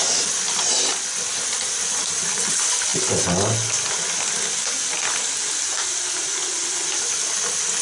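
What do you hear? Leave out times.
Bathroom washbasin tap running steadily into standing water in the bowl: the basin is filling because its drain is clogged.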